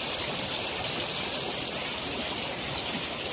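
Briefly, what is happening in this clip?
Water gushing steadily from a concrete outlet into a shallow channel, churning into white foam.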